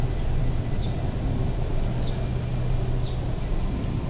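A low, uneven rumble, with a bird repeating a short, high chirp that falls in pitch, about once a second.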